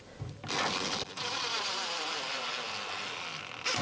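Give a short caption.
Cordless drill-driver driving a screw through a homemade metal bracket into a wooden bench slat, the screw drawing a not-quite-bent bracket tight.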